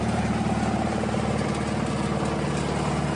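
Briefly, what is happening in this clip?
Wood chipping and hammer mill machinery running with a steady, heavy mechanical hum.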